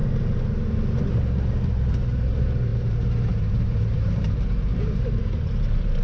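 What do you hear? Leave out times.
Truck engine running steadily under way, with low road rumble, heard from inside the cab.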